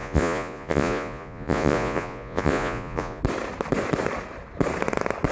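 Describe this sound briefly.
Superior Fireworks 'Great Strobe' consumer cake firing its 49 shots from 25 mm tubes.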